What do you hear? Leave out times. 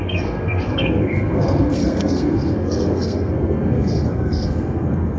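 Small birds chirping.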